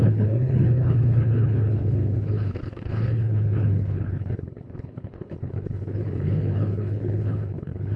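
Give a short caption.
2019 Honda Gold Wing Tour DCT's flat-six engine running at low speed with a steady low hum.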